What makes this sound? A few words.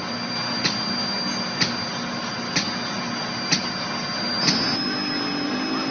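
machinery hum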